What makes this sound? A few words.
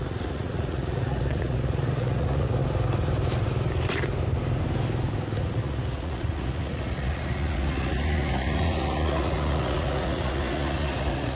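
vehicle engine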